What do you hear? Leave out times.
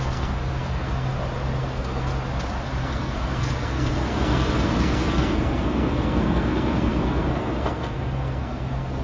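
An engine idling steadily, a low even hum.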